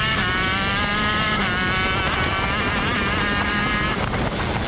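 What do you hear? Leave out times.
ROK Shifter kart's 125cc two-stroke engine at racing speed, heard from the driver's seat. The pitch climbs again and again as it is run up through the gears, and drops back sharply several times.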